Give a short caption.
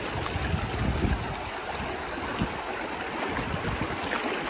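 Mountain creek running over rocks, a steady splashing rush of water, with a few low thumps scattered through it.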